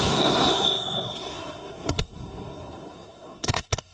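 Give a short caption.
Small tube ground fountain firework hissing as it sprays sparks.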